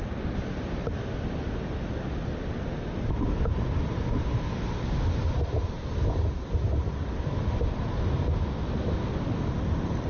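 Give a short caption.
Wind buffeting the microphone in gusts, with ocean surf breaking.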